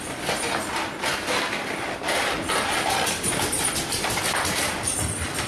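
Stiff paper rustling and crinkling in short, uneven rustles, with faint taps, as hands press glued petals of a large paper flower into place.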